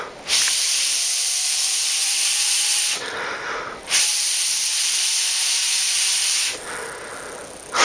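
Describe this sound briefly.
Breath blown hard through a plastic drinking straw against the edge of a hanging stack of Zen Magnets to spin it.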